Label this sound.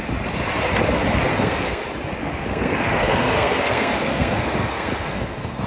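ocean waves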